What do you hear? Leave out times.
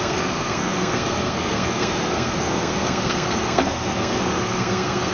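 Laminar flow hood's blower fan running: a steady rush of air through the HEPA filter with a faint constant hum.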